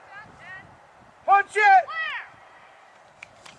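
A voice shouting, loudest about one and a half seconds in and ending on a long falling call, with faint speech just before it and a few light clicks near the end.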